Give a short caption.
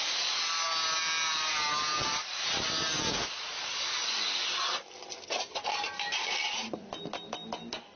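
Metalworking on an old steel motorcycle fuel tank in quick cuts.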